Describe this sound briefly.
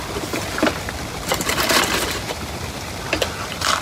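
A small dog licking and eating food scraps off a crinkly paper wrapper: faint, scattered clicks and rustles.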